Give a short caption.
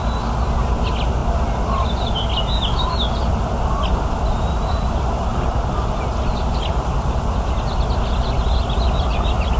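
Canada goose goslings peeping.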